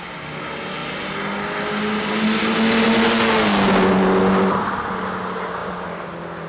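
A car at track speed passing close by: its engine note climbs and grows louder as it approaches, peaks about three to four seconds in, then drops in pitch as it goes past and fades away.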